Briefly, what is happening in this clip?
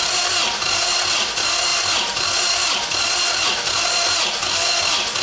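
MGB B-series four-cylinder engine being cranked on the starter motor, spark plugs out and throttle held open, for a compression test on cylinder two.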